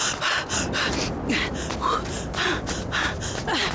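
A woman panting hard while running, quick ragged breaths about two a second, some catching into short voiced gasps.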